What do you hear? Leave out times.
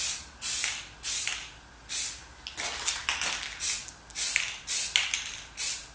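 Aerosol can of Rust-Oleum 2X Ultra Cover flat white primer spraying: two long hisses.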